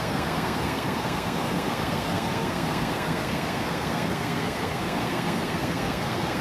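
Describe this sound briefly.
Floodwater pouring over the steps of a concrete dam spillway and churning over the slabs and rocks below: a steady rush of falling water.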